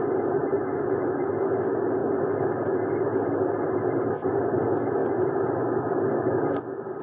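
Steady rushing noise with no clear pitch and no highs, played as test background noise for a noise-cancellation demo on a speakerphone docking station. It drops sharply to a much lower level about seven seconds in.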